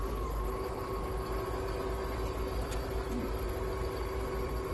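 Tractor engine running, heard from inside the cab: a steady low drone with a steady whine above it.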